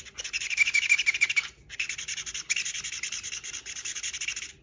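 Black felt-tip marker scribbling rapidly back and forth on corrugated cardboard, a dry scratching in several runs with short breaks, stopping just before the end.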